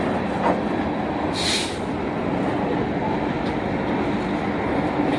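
Freight train of tank cars rolling past: steady rolling noise of steel wheels on the rails, with a brief hiss about two seconds in.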